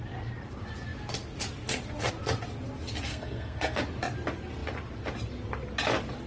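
A kitchen knife clicking and tapping against a cutting board while garlic cloves are cut off a bulb: a string of irregular sharp clicks, the loudest about three and a half and six seconds in, over a steady low hum.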